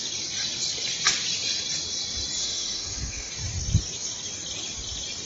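Steady high-pitched insect chorus, with a light click a little over a second in and a soft thump about four seconds in.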